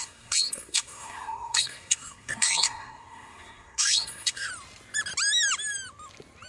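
Rubber squeaky toy squeaking over and over as a pit bull bites and chews on it: short, high squeals with a sliding pitch, some in quick runs.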